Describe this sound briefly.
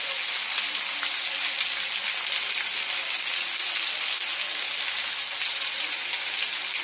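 Hot oil sizzling and crackling steadily in a kadai as chili paste fries in it, being cooked until its raw smell goes.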